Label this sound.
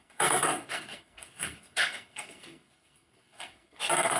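table tennis ball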